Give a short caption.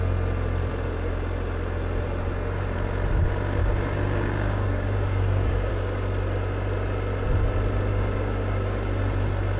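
BMW R1250 RT's boxer twin engine running steadily while the motorcycle cruises at low speed, heard from the rider's seat as a deep, steady hum.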